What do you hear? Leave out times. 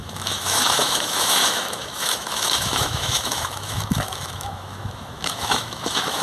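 Hand pruning shears cutting through dried pumpkin vines and stems: a few sharp snips.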